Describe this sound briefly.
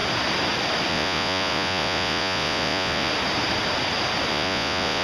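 Fast, shallow mountain river rushing over rocks and small rapids: a steady, even rush of water.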